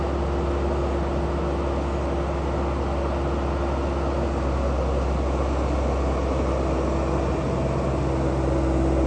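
Iveco diesel engine of a tracked digger derrick running steadily while its hydraulics raise the boom, with a steady whine over the engine's low hum.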